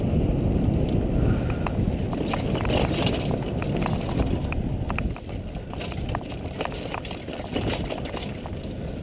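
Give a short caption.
Downhill mountain bike descending a dirt and rock trail at speed, heard from an onboard camera: steady wind rush on the microphone and tyre noise, broken by frequent sharp clicks and rattles as the bike goes over bumps.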